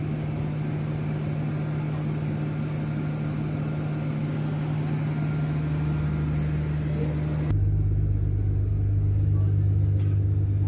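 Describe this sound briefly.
Steady low drone of a ferry's engines and machinery heard on deck.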